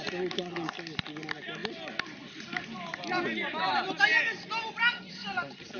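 Footballers' voices shouting and calling to each other on the pitch, loudest in the second half. There are a few sharp knocks in the first couple of seconds.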